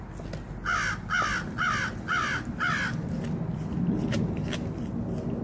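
A crow cawing five times in quick succession, about two caws a second. Two sharp clicks follow a little later.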